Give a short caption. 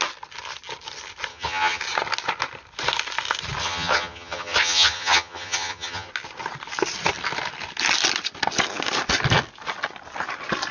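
A cardboard-backed plastic blister pack of toy cars being crinkled and torn open by hand: irregular crackling of plastic and tearing of cardboard.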